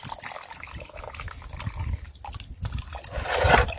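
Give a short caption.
Water draining from boiled spaghetti through a plastic colander, trickling and dripping into a plastic basin below.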